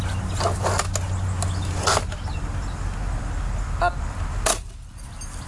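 Sharp clicks and snaps from a hand-held toy ball launcher. The loudest, about four and a half seconds in, is the launcher firing the ball for the dog. Under them runs a steady low rumble on the microphone.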